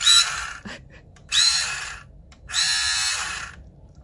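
Vintage 1978 Kenner Star Wars Laser Pistol toy's motor-driven sound mechanism buzzing in three short bursts as the trigger is pulled. Each burst opens with a quick rising whine; the last one is longer and steadier.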